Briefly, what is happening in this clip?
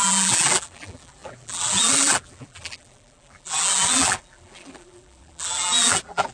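Power drill driving screws into wooden framing.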